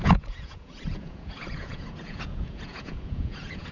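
Baitcasting reel cranked in short bursts, a raspy whirr every second or so, as a topwater frog is worked back across the surface. A sharp knock comes just after the start.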